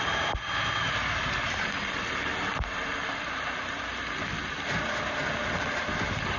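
Hook-lift truck lowering a flatrack loaded with a compact excavator to the ground: the truck's engine and hydraulics running, easing off about half a second in with a sharp metal clank, then another clank near three seconds as the rack settles. Steady rain patters throughout.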